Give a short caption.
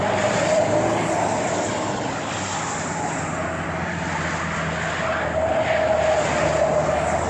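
Jeep Liberty 2.8 CRD four-cylinder turbo-diesel held at high revs while its tyres squeal and spin in repeated doughnuts.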